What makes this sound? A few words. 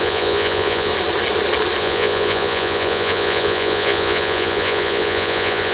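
RC truck motor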